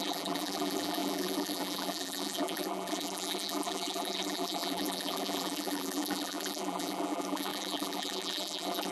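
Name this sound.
spoon stirring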